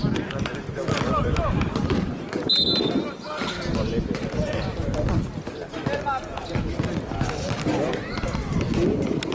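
Footballers shouting on the pitch, with a short, loud referee's whistle blast about two and a half seconds in and scattered thuds of the ball being kicked.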